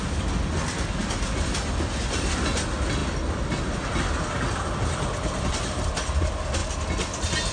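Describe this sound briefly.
CSX mixed freight train's cars rolling past on the rails. Their wheels click over the rail joints over a steady low rumble.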